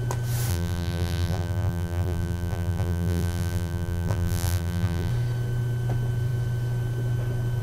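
Steady low electrical hum with a thin, faint high whine over it, and a few soft, brief hisses.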